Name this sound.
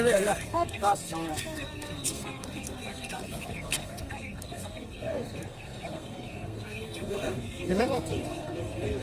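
chicken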